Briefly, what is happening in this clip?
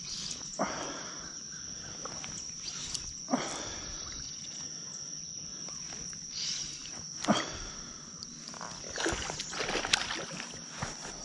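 Steady high-pitched insect drone, with a few short water splashes close by.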